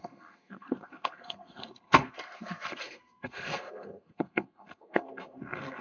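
A box of trading cards being opened by hand: packaging rustling and scraping, with many sharp clicks and taps and a few louder crinkling bursts, the loudest about one and a half seconds in.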